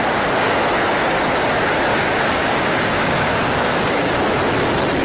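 Soyuz rocket's engines firing at liftoff: a steady, loud rushing noise that holds an even level throughout.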